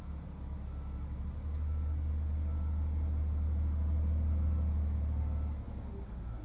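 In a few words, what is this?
excavator engine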